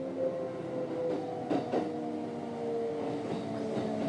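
Kintetsu 3200 series electric train's Mitsubishi GTO-VVVF inverter and traction motors whining, with several tones slowly falling in pitch as the train slows. Two knocks about two seconds in.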